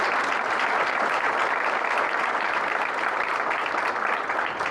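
Large audience applauding, a dense, steady clapping of many hands.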